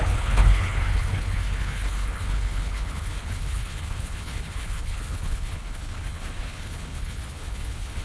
Fugang, 楊梅鎮 Taoyuan County - Hot noon
Distant thunder hit, Aircraft flying through, Train traveling through, Sony PCM D50 + Soundman OKM II
楊梅鎮 Taoyuan County, Taiwan, 14 August